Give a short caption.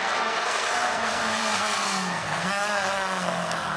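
Lada VAZ 2105 rally car's four-cylinder engine revving hard, its pitch rising and falling again and again as it is driven and shifted through the gears.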